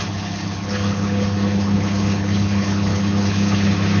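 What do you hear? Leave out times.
A late-1970s Zanussi-built AEG Lavamat 800HC washing machine starting its main wash with drain, fill and tumble. There is a steady pump hum under water noise as the drum turns the load.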